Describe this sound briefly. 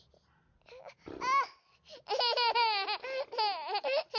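A 20-month-old toddler laughing: a couple of short vocal sounds.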